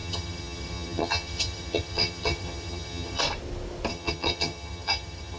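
Irregular metal clicks and clinks of a hand tool and fastener against an outboard motor's lower unit while a sacrificial zinc anode is being removed, the loudest a sharp clack about three seconds in.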